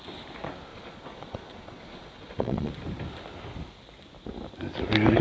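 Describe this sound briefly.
Footsteps crunching over rubble and loose boards, with scattered knocks and a few louder thumps.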